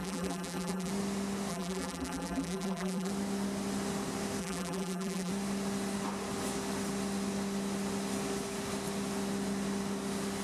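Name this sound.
machinery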